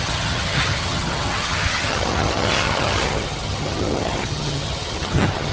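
High-velocity dog dryer blowing a steady rush of air through its hose onto a wet dog's coat. Two short low thumps come near the end.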